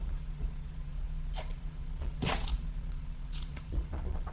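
A few short rustles of paper plate and sticky tape being handled, the loudest about halfway through, over a steady low electrical hum.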